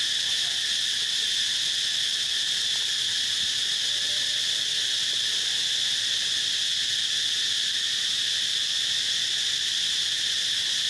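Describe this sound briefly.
Steady chorus of insects: a continuous high-pitched shrill drone at an even level, with a few faint short sounds well beneath it.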